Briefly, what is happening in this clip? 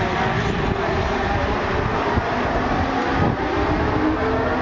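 A pack of historic Formula 2 single-seater race cars accelerating, many engines running at once. Their pitches overlap, each rising and dropping back as the cars rev and change up through the gears.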